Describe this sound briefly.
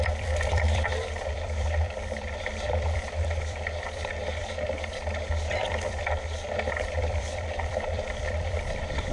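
Low wind rumble on a handlebar-mounted camera's microphone as a mountain bike rolls over a rough grassy track.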